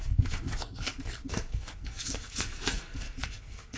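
A tarot deck being shuffled by hand: a quick, irregular run of soft card flicks and slaps.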